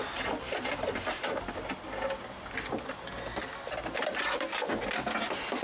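Socket ratchet clicking in runs as 10 mm nuts at the car battery are undone, with small metal knocks. The clicking comes fastest in the second half.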